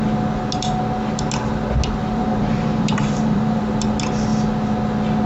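Computer mouse buttons clicking a dozen or so times at irregular intervals, several clicks in quick pairs, over a steady low electrical hum.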